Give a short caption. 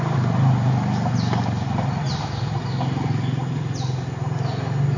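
Forest ambience.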